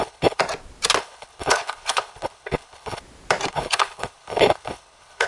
Sound effects > Objects / House appliances
OBJOffc-Blue Snowball Microphone, CU Stapler, On Paper, No Staple Nicholas Judy TDC
A stapler stapling on paper with no staple.